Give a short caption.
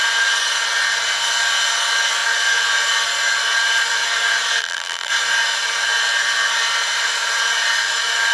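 Oil film-strength friction tester running: an electric motor turns a steel shaft against a metal test sample pressed on under a 1 kg lever load, lubricated with hot (100 °C) 10W-40 motorcycle oil. It gives a steady, high-pitched metal-on-metal rubbing whine of several tones over a low motor hum.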